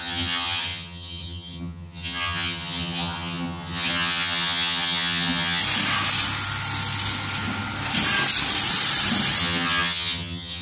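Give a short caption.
Vibratory bowl feeder running: a dense, hissing rattle of many small steel screws shaking around the stainless bowl and up its spiral track, over a low hum that stops and starts several times.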